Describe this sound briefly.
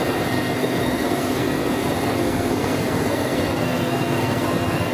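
Helicopter engines and rotor running steadily, heard from inside the cabin with the side door open: a dense, continuous whine and drone.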